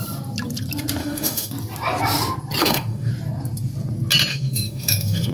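Water sloshing and dripping in a basin as hands wash a muddy gold-dust slurry, with a few sharp clicks and taps from a steel bowl handled against the basin.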